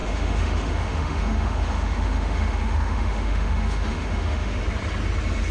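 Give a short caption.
Steady low rumble and hum inside a Liebherr tower crane's cab, with a faint steady high whine, as the crane's drives run under the operator's joysticks.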